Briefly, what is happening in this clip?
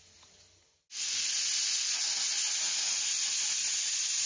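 Stovetop pressure cooker whistling.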